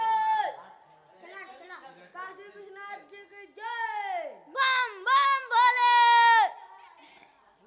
Ghats of Varanasi, Ghasi Tola, Varanasi, Uttar Pradesh, Inde - Benares - Varanasi
Benares
Prière du soir.